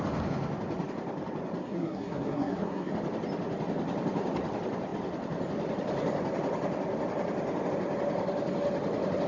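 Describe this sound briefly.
Passenger train running along the track, heard from inside the car: a steady rumble of wheels on rails.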